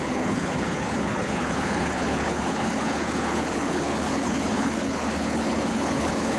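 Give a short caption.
Class 641 single-car diesel railcar (Alstom Coradia A TER) moving past close by.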